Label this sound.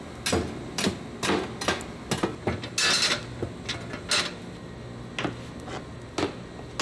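shovel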